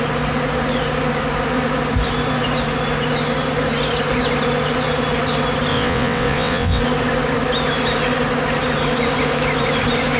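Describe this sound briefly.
Honey bees buzzing steadily as they forage for pollen on corn tassels. Runs of short, high chirps come several times over the buzz, along with a few soft low bumps.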